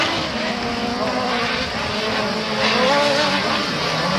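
Engines of several autocross racing buggies running hard on a dirt track, their pitch rising and falling as the drivers accelerate and lift off.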